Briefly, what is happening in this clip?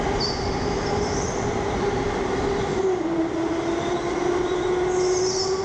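Electric go-kart motor whining at a steady pitch over loud tyre rumble on a concrete floor, the pitch dipping briefly as the kart slows into corners.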